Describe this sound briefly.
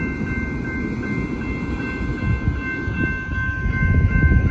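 Fast BNSF double-stack container train passing a grade crossing.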